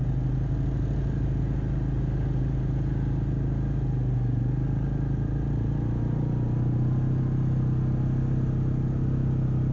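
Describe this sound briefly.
ATV engine running steadily at trail-riding speed, heard from on board.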